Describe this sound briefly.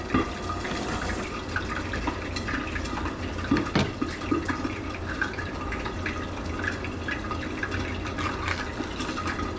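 Chef's knife slicing an onion on a plastic cutting board, giving a few sharp, irregularly spaced knocks as the blade meets the board. A steady hiss runs underneath throughout.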